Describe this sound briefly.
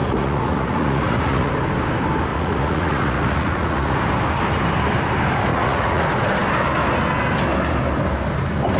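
City street traffic: cars and buses passing with a steady mix of engine and tyre noise, and a few short sharper sounds along the way.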